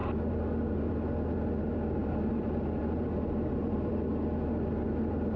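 Diamond DA40's engine and propeller droning steadily in level flight, heard inside the cockpit cabin.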